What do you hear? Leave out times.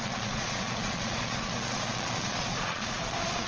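Diesel engines of grain-harvest machinery (combine harvesters and tractors) running steadily under load.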